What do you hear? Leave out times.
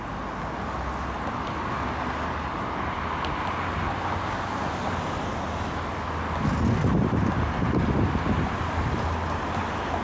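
City street ambience.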